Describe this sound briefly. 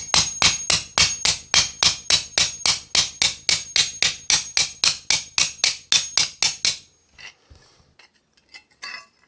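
Claw hammer striking a sheet-metal tab on a small anvil to bend it over at 90 degrees.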